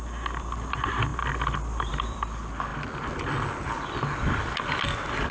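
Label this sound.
footsteps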